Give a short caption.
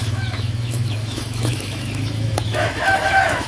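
A rooster crowing and chickens clucking several times.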